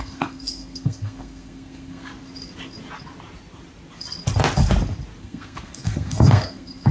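Cat playing with a cat toy: irregular scuffles and knocks, quiet for a couple of seconds, then a louder flurry from about four seconds in.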